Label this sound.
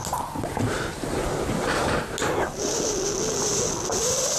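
vape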